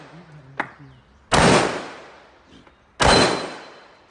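Two rifle shots about a second and a half apart, each sharp and loud and dying away over about a second of echo.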